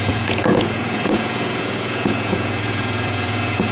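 Scattered knocks and taps from objects being handled on a table, the loudest a short cluster about half a second in, then single taps spread over the next few seconds, over a steady low hum.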